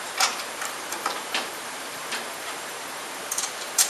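Light, irregular metallic clicks of steel lock washers and nuts being fitted by hand onto bolts through a vehicle firewall, over a faint steady hiss. The loudest clicks come about half a second in and twice near the end.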